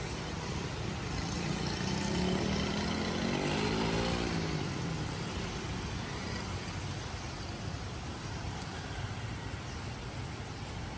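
City street traffic noise, a steady rumble of passing vehicles, with one engine rising in pitch as it speeds up about one and a half to four and a half seconds in.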